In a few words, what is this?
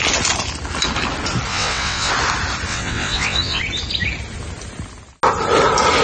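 forest ambience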